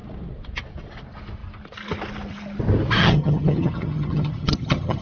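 Wind and water noise on an offshore fishing boat over a steady low hum. About two and a half seconds in, a loud rush of wind buffeting and handling noise hits the microphone as it swings over the side, then rougher noise continues.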